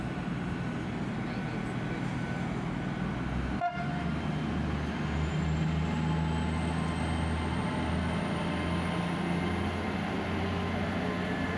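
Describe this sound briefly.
Trains at a station platform.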